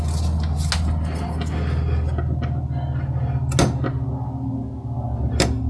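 A few short, sharp clicks and crackles as the plastic backing is peeled off strips of double-sided mounting tape on the wall, over a low steady hum.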